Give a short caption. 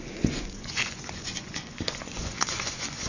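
Close-miked handling sounds: nitrile-gloved fingers squeezing and rubbing a silicone pimple-popping practice pad, and a paper tissue crinkling. Soft rubbing swells and fades, with scattered sharp clicks.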